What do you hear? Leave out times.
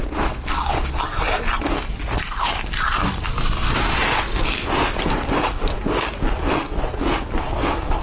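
Crunching of ice being bitten and chewed: bites into a frosty block of ice and the pieces ground between the teeth, a dense, continuous run of crisp cracks and crackles.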